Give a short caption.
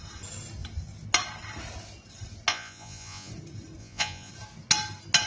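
Stainless steel frying pan and utensil clinking as dry-roasted flattened rice (poha) is tipped and scraped out into a ceramic bowl: about five sharp metallic clinks at uneven intervals, some ringing briefly, with light rustling of the grains between them.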